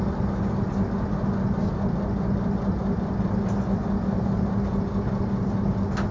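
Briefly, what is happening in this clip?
Routemaster double-decker bus's diesel engine running at steady low revs, heard from the front of the upper deck.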